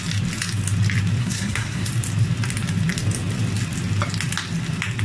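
Mashed salted egg yolk sizzling in hot oil in a frying pan, with many sharp scattered pops and crackles as it is stirred with a spatula. A steady low hum runs underneath.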